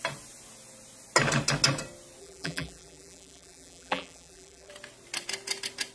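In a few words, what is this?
flour sifter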